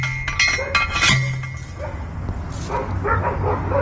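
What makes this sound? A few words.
fence post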